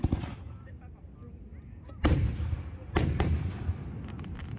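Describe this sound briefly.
Fireworks display.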